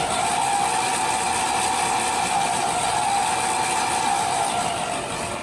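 800 W brushed DC motor of an electric mini bike whining as it drives the raised rear wheel through a belt, spinning freely with no load. The pitch climbs at the start, holds steady, then slides down as the motor winds down near the end.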